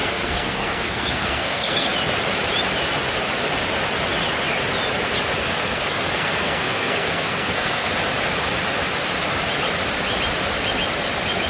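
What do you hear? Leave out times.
Steady rush of a waterfall pouring into a rock pool. Short, high bird chirps come and go over it.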